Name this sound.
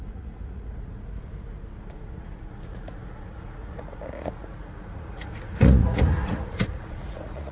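car interior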